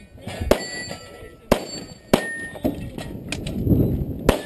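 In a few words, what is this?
handgun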